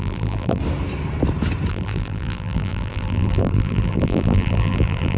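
Wind rumbling on the microphone beside a pond, with a few small pops and splashes scattered through it as bream rise to take food at the surface.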